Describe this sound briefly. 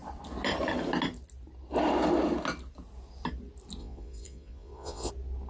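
Close-up eating sounds: sharp clinks of a metal spoon and tableware against a glass bowl and plate.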